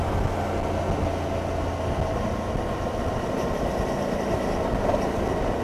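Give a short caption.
Suzuki DL650 V-Strom's 645 cc V-twin engine running on the move, its pitch drifting gently up and down with the throttle, over a steady rush of wind and road noise.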